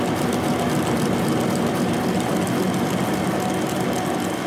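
Metal lathe running steadily, spinning a truck front wheel spindle between chuck and tailstock centre: an even mechanical whir with a fine, rapid rattle.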